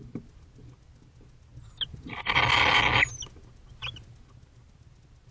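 Barn owl giving one rasping hiss, about a second long, made of rapid fine pulses. A faint short tick comes just before it and another just after.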